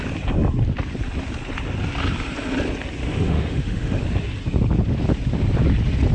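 Wind buffeting the action-camera microphone as a mountain bike descends a dirt trail at speed, over a low rumble of tyres on dirt and frequent small knocks and rattles from the bike over bumps.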